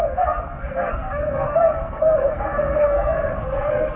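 A pack of beagles baying together in a steady chorus of overlapping howling calls. The hounds are in full cry, running a rabbit's scent trail.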